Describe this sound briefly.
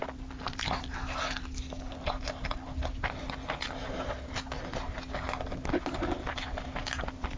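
Close-miked biting and chewing of sauce-coated fried chicken, heard as a run of irregular sharp clicks and smacks.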